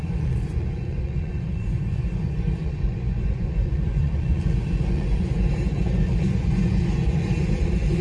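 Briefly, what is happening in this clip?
Freight cars of a BNSF manifest train, tank cars and covered hoppers, rolling past a grade crossing: a steady low rumble of wheels on rail, heard from inside a car.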